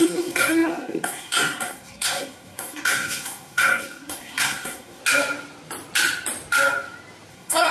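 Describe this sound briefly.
Table tennis rally.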